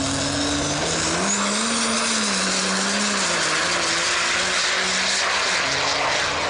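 Vintage pickup's turbocharged diesel engine at full throttle, pulling away down a drag strip. Its note climbs about half a second in, then steps down twice as it goes.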